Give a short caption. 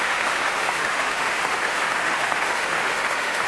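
Concert hall audience applauding.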